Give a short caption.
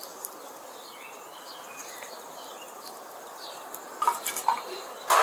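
Small birds chirping now and then over quiet outdoor background.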